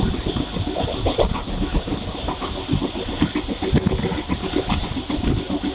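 Mumbai suburban local train running, heard from on board: a loud, continuous rumble of wheels and carriage with many irregular knocks and rattles.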